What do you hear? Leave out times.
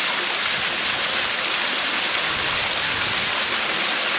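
Steady rushing of running water, an even hiss with no breaks and no other sound standing out.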